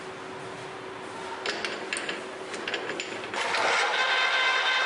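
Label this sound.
lathe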